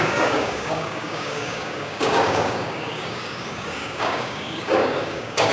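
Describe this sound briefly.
Radio-controlled racing cars running laps in a reverberant hall, their electric motors whining up and down as they speed up and brake, with a few sharp knocks along the way.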